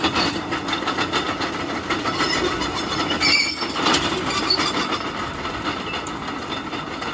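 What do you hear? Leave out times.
Caterpillar D6M LGP crawler dozer driving and turning: its diesel engine running under load with the steel tracks clanking and squealing over the rollers.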